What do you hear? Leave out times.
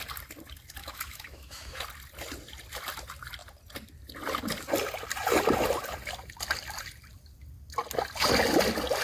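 Raw pork tripe being washed by hand in a shallow stream: irregular sloshing, trickling and splashing of water, with several louder bouts of splashing as a bowl is dunked and swept through the water.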